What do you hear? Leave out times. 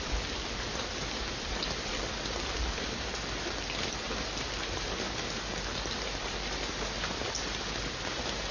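Steady rain falling through trees onto leaves, an even hiss of rainfall with single louder drips standing out now and then.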